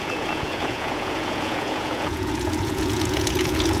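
Water running steadily in a brick canal lock chamber as it empties. About two seconds in, the sound changes to water spouting through leaks in the brick lock wall and splashing down.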